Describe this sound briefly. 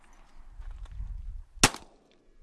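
Three single gunshots, each a sharp crack with a short tail.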